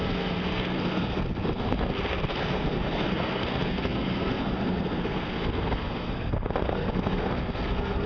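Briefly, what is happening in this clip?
A large helicopter's rotor and engines running steadily, with a low hum through most of it, mixed with heavy wind rumble on the microphone.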